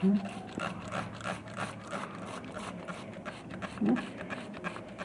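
Trigger spray bottle squeezed over and over, a quick run of short spray hisses, several a second, misting the potting soil of a newly planted cutting.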